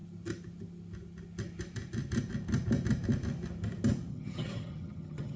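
Hand screwdriver driving a small screw into an airsoft AK's body: a run of faint, quick clicks and ticks, several a second, with a sharper knock about three and a half seconds in.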